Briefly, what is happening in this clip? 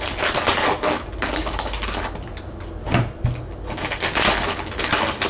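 Trading-card packs and cards being handled.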